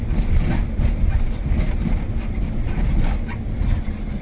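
Van driving over rough town streets, heard from inside the cabin: a steady low road rumble with the body rattling and knocking over bumps several times.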